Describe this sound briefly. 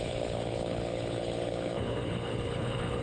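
Kawasaki KLX250SF's single-cylinder four-stroke engine running through its Muzzy aftermarket exhaust at cruising speed.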